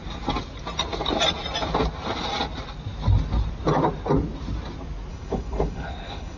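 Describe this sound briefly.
Irregular clicks, knocks and rubbing from hand tools and parts being handled while a car interior is stripped out.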